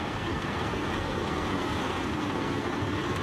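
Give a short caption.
Diesel engines of parked fire trucks running steadily at close range, a loud, even rumble with no siren or horn.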